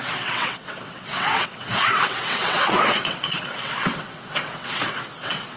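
Climbing rope running through a rappel device in short, uneven pulls during a descent, with shoes scuffing against the sandstone wall. The sharpest, loudest scrape comes about three seconds in, followed by a few light metallic clinks.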